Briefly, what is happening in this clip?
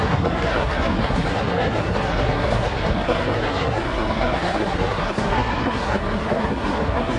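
Narrow-gauge train rolling along the track: a steady, unbroken noise of wheels on rails.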